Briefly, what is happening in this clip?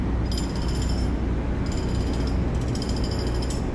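Steady machinery hum with a rough mechanical rattle, and a thin high whine that cuts out and returns several times.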